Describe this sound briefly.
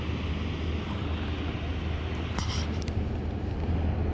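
Steady rushing roar of water pouring through a dam's spillway gates.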